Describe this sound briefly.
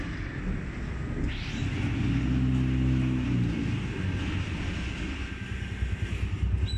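Concrete block-making machine running.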